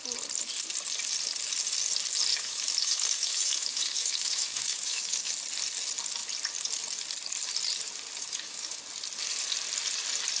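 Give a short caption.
Wet-battered chicken pieces deep-frying in hot oil in a small saucepan. After a stretch of faint steady hiss.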